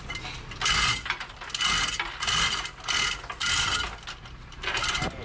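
Hand-operated chain hoist being pulled to lift a boat's inboard engine: the chain rattles and the pawl clicks in repeated bursts, about one a second.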